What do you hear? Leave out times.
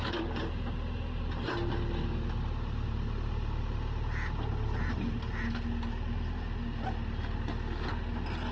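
JCB backhoe loader's diesel engine running steadily while the backhoe arm and bucket work the soil, with occasional sharp clanks and knocks.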